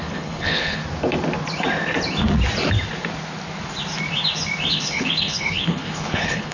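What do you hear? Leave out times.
A few dull knocks and clicks as drive shaft U-joint parts are handled.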